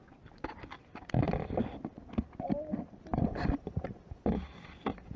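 Irregular muffled knocks and sloshing of an action camera being moved about underwater.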